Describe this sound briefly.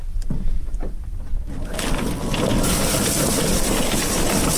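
Drum-style chicken plucker spinning with water spraying into it, a dense crackling wash as the wet, scalded birds are tumbled and their feathers stripped.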